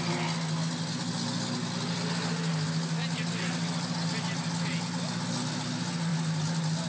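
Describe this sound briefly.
Chevrolet LS3 V8 in a BMW E30 M3 drift car running steadily at idle.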